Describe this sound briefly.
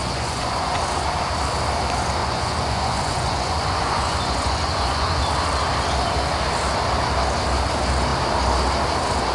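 Insects chirring steadily in the roadside vegetation.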